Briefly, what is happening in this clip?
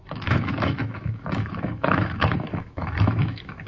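Blanched broccoli going into a bowl of ice water: ice cubes knocking and water splashing.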